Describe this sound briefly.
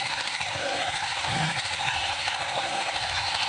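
A small engine running steadily, with a fast, even low pulse.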